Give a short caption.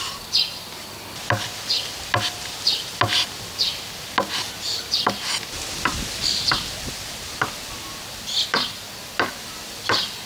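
Chef's knife chopping hard-boiled eggs on a wooden cutting board.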